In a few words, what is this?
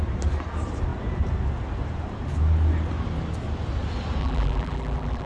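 ambient noise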